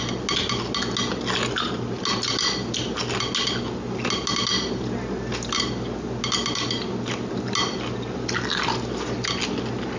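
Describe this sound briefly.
Two people chewing whole pickles with their mouths close to the microphone.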